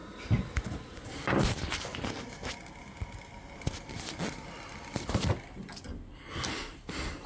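Scattered knocks and clicks of hands handling the plastic parts and wiring connectors inside an opened gas boiler, at its pump. The loudest knock comes about a second in.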